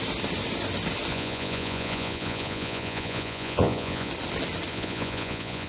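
Peacock-type firework fountain spraying sparks with a steady rushing hiss and scattered crackles. One short thump about three and a half seconds in.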